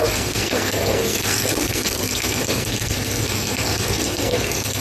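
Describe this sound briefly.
Chopped onion frying in hot oil in a nonstick pan: a steady sizzle with scattered crackles and pops. A wooden spatula stirs it now and then, with occasional clicks against the pan.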